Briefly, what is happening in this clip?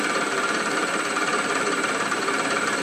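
1950s pillar drill running steadily under power, a continuous motor and spindle hum with several steady tones, running quietly on its freshly replaced bearings.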